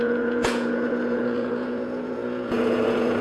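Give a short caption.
A few sharp taps and clinks as flour is added to a glass mixing bowl.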